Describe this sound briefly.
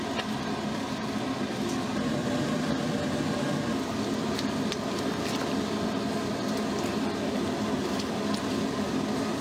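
Steady running and splashing water as an octopus is washed and rubbed by hand, with a few short knocks of handling.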